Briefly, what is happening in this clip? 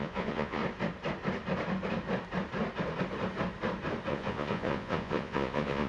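Steam locomotive hauling a train of coaches past at close range.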